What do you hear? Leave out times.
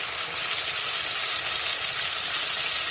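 Raw pork sizzling steadily as it sears in hot oil with fried garlic in a stainless steel pot.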